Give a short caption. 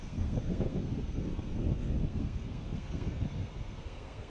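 Finnish VR double-decker intercity train rolling slowly past along the platform with a steady low rumble.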